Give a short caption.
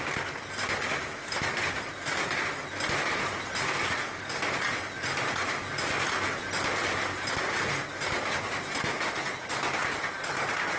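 Power looms running at full speed: a loud, fast, steady mechanical clatter of the weaving strokes, repeating evenly without pause.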